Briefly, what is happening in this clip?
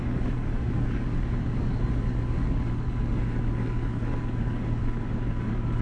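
Honda Gold Wing's flat-six engine pulling away from a stop and accelerating. Its pitch climbs and drops back several times as the dual-clutch transmission shifts up.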